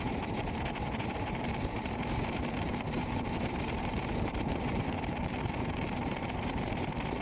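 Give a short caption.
Motorcycle engine running steadily at motorway cruising speed, with heavy wind rush on the microphone.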